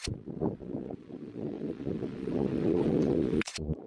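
Wind buffeting the microphone: a loud, uneven rumble that rises and falls. Short sharp clicks sound just after the start and again near the end.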